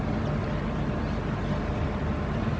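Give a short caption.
Steady low drone of a passing cargo coaster's diesel engine, heard across the water.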